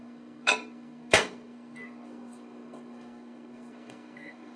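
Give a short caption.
Microwave oven being set and started: several loud sharp clicks and clunks, with a few short keypad beeps.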